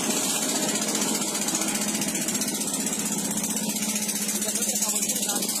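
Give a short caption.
Boat engine running steadily while under way, heard from on board the wooden passenger boat.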